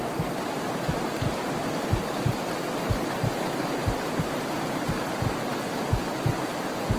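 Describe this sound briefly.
A small rocky mountain stream rushing and splashing over boulders in a small cascade, in one steady, unbroken flow.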